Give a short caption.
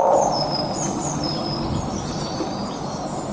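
Great spotted woodpecker drumming on a post.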